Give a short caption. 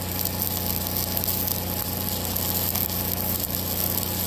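Stick welding arc from a 1/8-inch ESAB 7018 electrode at 124 amps, a steady crackling sizzle, over the steady hum of an engine-driven welder running.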